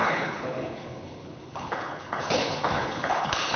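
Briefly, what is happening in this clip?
Table tennis balls being struck by rackets and bouncing on the table in rallies: a long run of short, sharp clicks.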